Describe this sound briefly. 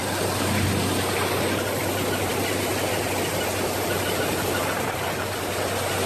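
John Deere 55H combine running while cutting and threshing wheat: a steady, loud mechanical din from its engine and machinery, with a constant low hum underneath.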